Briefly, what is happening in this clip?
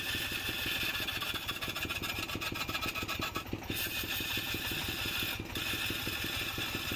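A lathe's drive engine runs with a steady rhythmic beat.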